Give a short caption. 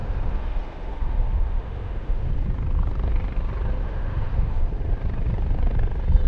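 US Coast Guard MH-65 Dolphin twin-turboshaft helicopter flying low: steady rotor and turbine noise, mostly a heavy low rumble with a faint steady whine above it.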